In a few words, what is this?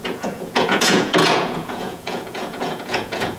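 metal parts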